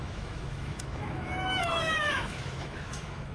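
A cat meowing: one drawn-out call, falling in pitch, about one and a half seconds in, over a low steady hum.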